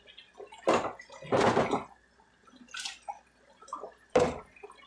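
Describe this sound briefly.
Dishes knocking and clinking against each other and the stainless steel sink in soapy dishwater, with a few sharp clatters.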